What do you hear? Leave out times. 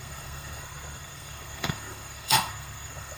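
Tableware clinking during a meal: four short sharp clicks.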